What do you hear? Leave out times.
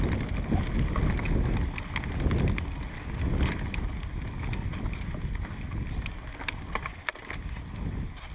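Mountain bike riding down dirt singletrack: tyres on leaves and dirt with scattered sharp clicks and rattles from the bike.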